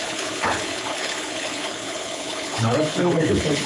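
Kitchen tap running into a sink while dishes are washed by hand: a steady rush of water, with a brief knock about half a second in.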